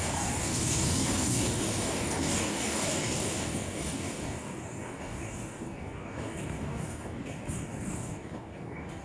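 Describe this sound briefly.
New York City subway train running, heard from inside the car.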